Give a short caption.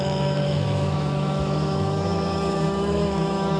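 CMB 26cc two-stroke petrol marine engine of an RC racing boat running at speed through its tuned exhaust, a steady buzzing whose pitch dips and rises several times as the boat goes round. The engine is still being run in, not yet taken to maximum revs.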